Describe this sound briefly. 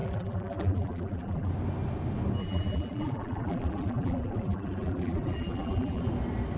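Steady low rumble and hum of a moving escalator in an underground subway station.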